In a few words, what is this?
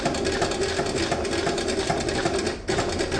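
sewing machine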